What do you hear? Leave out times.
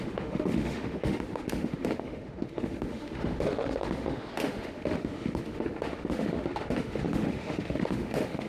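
Many fireworks and firecrackers going off all around in a dense, unbroken run of bangs and crackles.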